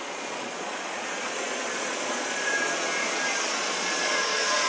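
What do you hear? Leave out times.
City street traffic: a steady hiss of tyres and engines that grows louder.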